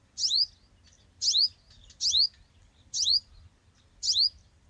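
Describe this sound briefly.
A bird calling.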